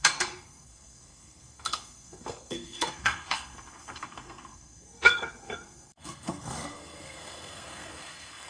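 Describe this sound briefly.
Pork pieces sizzling in a nonstick frying pan, stirred with a wooden spatula, with repeated scrapes and knocks against the pan over a steady hiss.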